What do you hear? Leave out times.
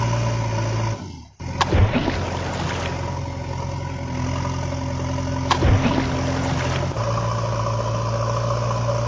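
Heavy diesel engine sound running in several edited clips that start and stop abruptly.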